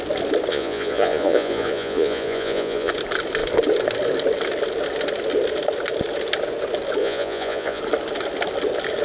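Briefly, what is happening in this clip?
Muffled underwater sound picked up through an action camera's waterproof housing: a steady churning murmur with scattered faint clicks and crackles.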